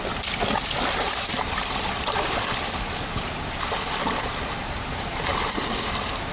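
Legs in waders sloshing and splashing through a shallow mountain stream in uneven spells of steps, over the steady rush of the flowing water. A single sharp knock about half a second in.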